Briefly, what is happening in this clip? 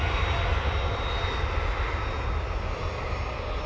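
Airbus A321-211 twin CFM56 jet engines at take-off power as the airliner rolls down the runway and climbs away.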